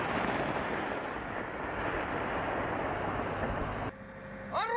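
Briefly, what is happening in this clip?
2S7 Malka 203 mm self-propelled gun firing.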